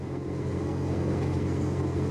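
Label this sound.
boat engine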